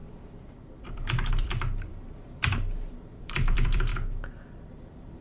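Typing on a computer keyboard: three short runs of keystrokes with pauses between.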